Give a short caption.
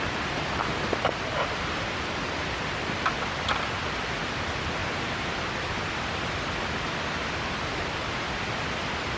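Steady rushing of a river.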